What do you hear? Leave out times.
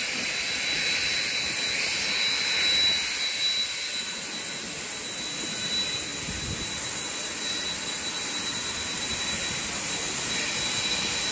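Jet aircraft on the apron: a steady rushing hiss with a thin high-pitched whine held throughout, from a Boeing 737-800 standing at the gate.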